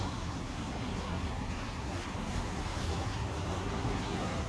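Steady street traffic noise on wet pavement, with a low engine rumble underneath.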